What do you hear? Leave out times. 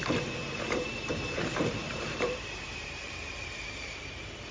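Paper cup fan embossing machine running, pressing in a steady rhythm of repeated knocks and clicks, with a steady high whine underneath.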